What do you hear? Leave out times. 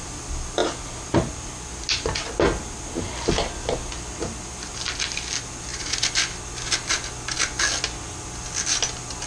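Kitchen handling noises during food prep: a few scattered knocks and clatters.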